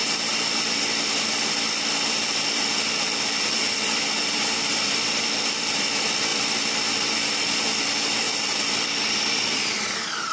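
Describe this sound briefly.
Countertop blender running at speed, pureeing potatoes and onion into a frothy batter: a steady motor noise with a high whine.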